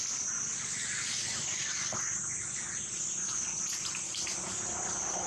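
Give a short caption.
Insects droning steadily at a high pitch.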